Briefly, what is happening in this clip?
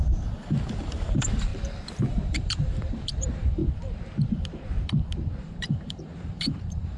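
Small water sounds and light knocks against a canoe hull, with scattered short clicks, as of tackle and a rod being handled in the boat.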